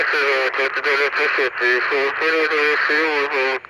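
Speech: a high-pitched voice talking continuously.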